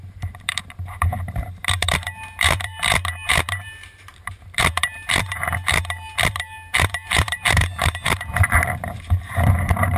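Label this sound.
paintball marker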